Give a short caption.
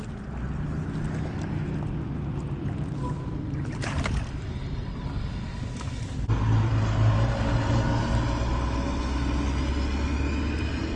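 A motor vehicle's engine running with a low hum and a stack of overtones.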